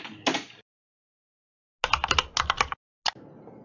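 Computer keyboard typed in a quick burst: about eight sharp clacks in a second, set between stretches of dead silence, followed by a single click and faint steady room noise.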